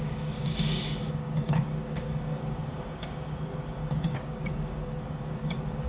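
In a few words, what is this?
computer keyboard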